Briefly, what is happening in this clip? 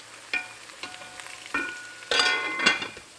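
Diced onions frying in oil in a pot, stirred and scraped with a wooden spoon, with repeated knocks and scrapes of the spoon against the pot.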